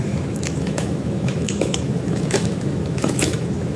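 A person chewing crunchy Combos stuffed snacks with the mouth closed: faint, irregular crunches and clicks.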